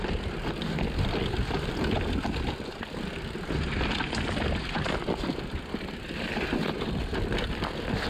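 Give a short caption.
Mountain bike riding down a rough dirt forest trail: tyres crunching over stones, roots and dry twigs, with many sharp knocks and rattles from the bike as it hits the bumps.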